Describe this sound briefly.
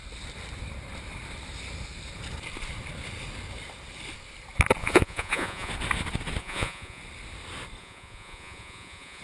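Wind buffeting a chest-mounted action camera's microphone and water rushing past a kiteboard riding waves.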